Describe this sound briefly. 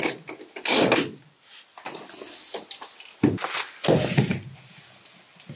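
Hand staple gun stapling polyethylene vapor barrier to wood wall framing: a string of sharp clacks at irregular intervals, with the plastic sheet crinkling as it is pulled and smoothed between shots.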